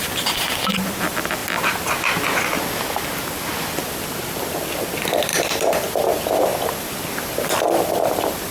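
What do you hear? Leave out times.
Soft tapping, scratching and rustling of cats pushing a small ball and a plastic track toy about on a carpet, in scattered short clusters with quiet gaps between.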